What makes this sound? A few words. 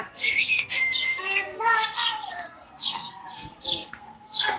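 bird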